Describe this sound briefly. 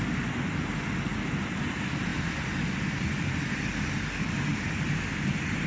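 Automatic plastic crate washing and drying machine running: a steady, even rushing noise with no breaks.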